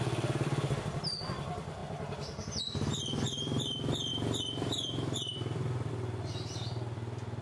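An engine running steadily with a low drone. About two and a half seconds in comes a quick, even run of about eight high chirps.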